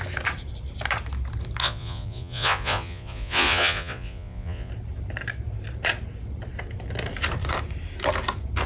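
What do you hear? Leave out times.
Adhesive vinyl and clear gridded transfer tape being handled and peeled, in short irregular crinkles and rustles.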